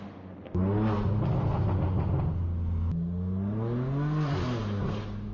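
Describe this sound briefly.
Straight-piped BMW M4 F82 with an AWE Track exhaust, its twin-turbo inline-six pulling hard through the gears: the revs climb and fall several times in quick runs.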